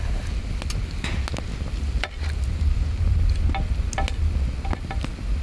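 Campfire crackling, with irregular sharp pops and snaps, the strongest about two seconds in, over a steady low rumble.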